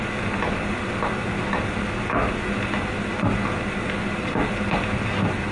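Footsteps on a wooden floor: sparse knocks about a second apart, the clearest from about two seconds in, with a short rustle near the end.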